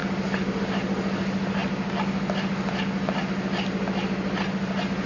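Spoon stirring a thick, thickening halwa batter in a speckled coated pan, with soft scrapes and taps about two or three times a second over a steady low hum.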